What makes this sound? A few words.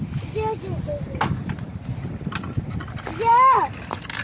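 branches breaking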